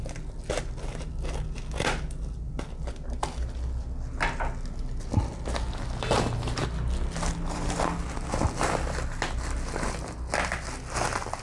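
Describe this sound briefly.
Plastic parcel wrapping crinkling and rustling as it is cut open with a utility knife and scissors and torn apart, with scattered sharp clicks and snips.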